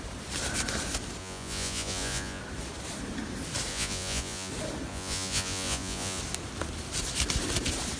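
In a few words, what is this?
crochet hook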